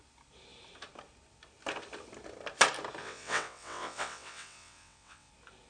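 Hard plastic clicks and knocks from a toy playset's motor pool mechanism and a toy jeep being handled: a cluster of sharp clacks starting about two seconds in, the loudest about three seconds in, dying away by four and a half seconds.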